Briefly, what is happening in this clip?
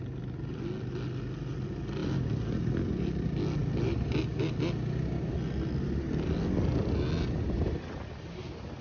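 Yamaha Blaster quad's single-cylinder two-stroke engine, bored out to 260cc, revving under load as it is ridden on its back wheels.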